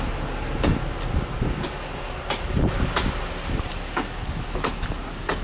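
A run of irregular sharp knocks and clanks, about a dozen, the loudest about two and a half seconds in, over a faint low rumble.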